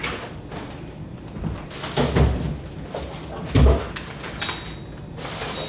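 Food packages and plastic containers being pulled from a refrigerator and handled: plastic zip-top bags rustling and containers clunking against the shelves, with two louder thumps about two and four seconds in.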